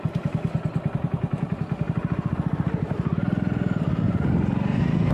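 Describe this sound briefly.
Motorcycle engine running steadily at road speed, with wind buffeting the microphone.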